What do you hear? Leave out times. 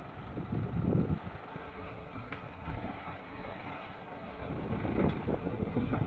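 A loaded medium-duty truck's engine running as it pulls slowly away along a dirt road.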